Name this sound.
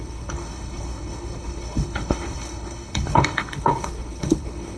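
cutlery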